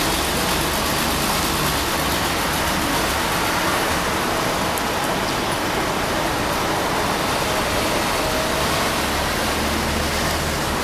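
Steady city street noise of road traffic: an even, continuous wash of sound with no single event standing out.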